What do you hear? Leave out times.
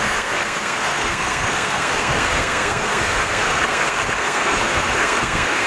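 A whirlwind's strong wind driving heavy rain: a steady, loud rushing roar, with gusts buffeting the phone's microphone in uneven low rumbles.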